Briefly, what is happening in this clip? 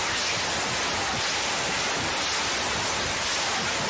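Loud, steady static hiss like white noise, level throughout with no breaks or rhythm.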